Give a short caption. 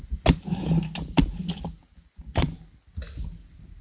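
Handling noise from a Gamo Roadster 10X Gen 2 break-barrel spring air rifle being moved and cocked between shots, picked up by a camera mounted on its scope: a run of clicks, knocks and rubbing.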